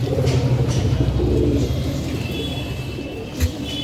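White domestic tom turkey drumming in strut: a low, pulsing hum that fades out about three seconds in. A brief sharp sound follows near the end.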